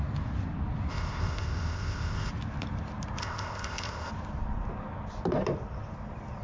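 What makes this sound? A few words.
shears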